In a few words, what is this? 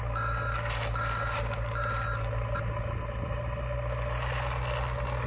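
reversing alarm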